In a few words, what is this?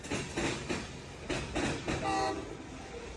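freight train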